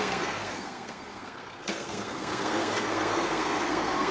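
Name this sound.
tractor engine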